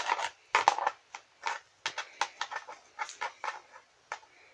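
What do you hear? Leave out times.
Irregular short clicks and rustles of toys being handled right at the microphone: a doll and a plush duck toy rubbed and pressed together.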